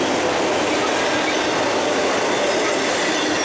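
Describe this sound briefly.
Empty autorack freight cars rolling past: a steady rumble and rattle of wheels on rail.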